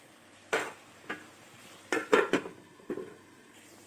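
Metal spatula knocking and scraping against a metal kadai (wok): one clatter about a second in, another shortly after, then a quick run of clatters between two and three seconds in.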